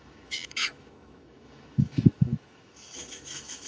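Rustling and scraping with a few low bumps, like something being handled close to an open microphone on a video call. A short rustle comes about half a second in, a quick cluster of bumps around two seconds, and a run of scratchy rustles near the end.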